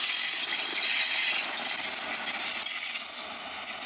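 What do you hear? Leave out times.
FS E.656 electric locomotive running light past, its cooling blowers giving a loud, steady hiss with high whistling tones.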